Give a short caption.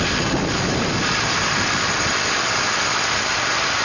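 Small petrol engine of a homemade bandsaw mill running steadily at idle.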